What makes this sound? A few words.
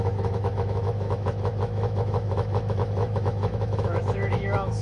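snowmobile engine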